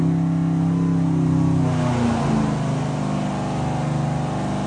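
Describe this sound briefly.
LS3-based stroker V8 engine running under load on an engine dyno, heard through the test-cell window.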